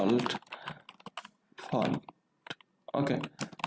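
Typing on a computer keyboard: keystrokes in short runs with pauses, the busiest run near the end.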